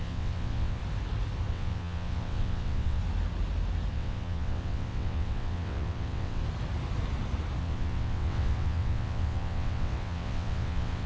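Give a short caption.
Steady road traffic noise, a continuous low rumble of passing cars.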